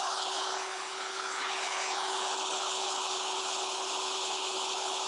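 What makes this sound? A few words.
magnetic drill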